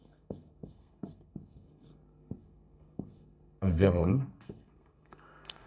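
Felt-tip marker writing on a whiteboard: a run of light, irregular taps and strokes as letters are drawn. A short spoken word about four seconds in is the loudest sound.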